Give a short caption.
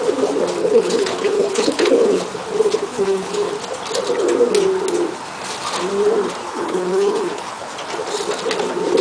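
Domestic pigeons cooing, one wavering coo after another with short pauses between.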